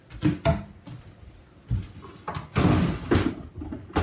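A few short knocks and rustles of small objects being handled and set down on a worktable, the busiest stretch about three seconds in.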